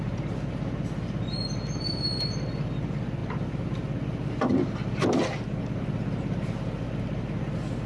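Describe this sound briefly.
Blocks of ice set down heavily on a wooden boat deck.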